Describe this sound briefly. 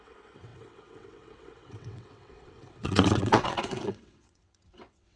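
Stacked metal fidget spinners spinning with a steady whirr from their bearings.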